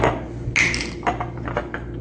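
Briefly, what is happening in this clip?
Small glass spice jar and its plastic lid knocking and clinking against a granite countertop.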